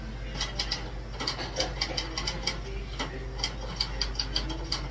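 An irregular run of sharp clicks, several a second, starting about half a second in, over a low steady hum.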